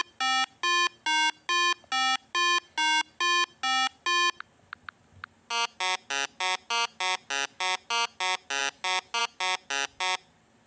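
Alarm-like beeping: a run of beeps alternating between two pitches at about two a second, then after a short gap a faster run of beeps at about four a second that stops near the end.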